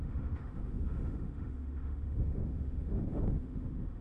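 Passenger ferry's engine running with a steady low drone, overlaid by wind buffeting the phone's microphone, with stronger gusts about two and three seconds in.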